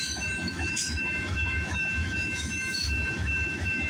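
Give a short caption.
Freight cars of a long CPKC freight train rolling past at a level crossing: a steady rumble with irregular clacks of wheels over rail joints, and a steady high-pitched tone over it throughout.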